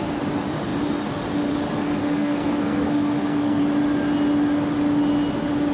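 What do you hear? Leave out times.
Trains at a railway station.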